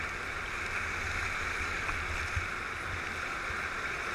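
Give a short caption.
Rushing whitewater of river rapids, heard from a canoe running them.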